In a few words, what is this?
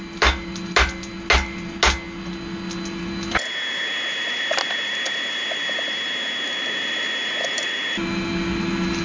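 hammer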